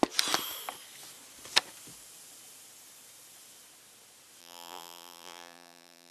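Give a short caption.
Handling noise.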